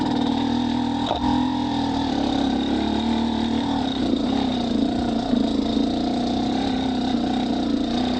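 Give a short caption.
2017 Yamaha YZ250X two-stroke engine with an XTNG GEN3+ 38 metering-rod carburetor lugging at very low RPM in first gear, no clutch, as the bike crawls uphill and slows: a steady, slightly wavering low engine note held just above the stall point in a low-end torque test.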